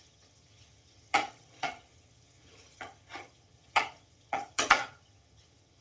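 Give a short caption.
Metal fork knocking and scraping against a pan while penne pasta is stirred, about nine short knocks at irregular intervals.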